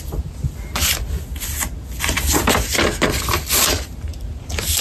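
Paper sticker sheet being handled and rustled by hands, in a few short crinkles, the loudest a little under four seconds in, as a sticker is taken off to seal a mailer.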